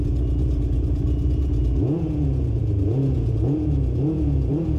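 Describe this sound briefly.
Kawasaki GPX600's inline-four engine idling steadily.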